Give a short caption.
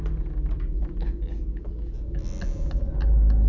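Door chain lock and bolt being worked by hand: small metal clicks and rattles.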